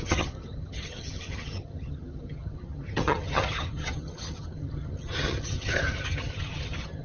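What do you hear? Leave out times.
Sketchbook paper pages being handled and turned by hand.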